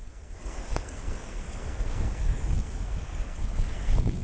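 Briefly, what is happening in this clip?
Wind buffeting the microphone in gusts over the rush of ocean surf washing through a rocky tide pool.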